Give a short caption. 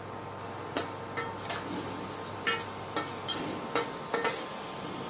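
Slotted stainless-steel spatula clinking and scraping against a stainless-steel kadai as mustard seeds and urad dal are stirred in hot oil.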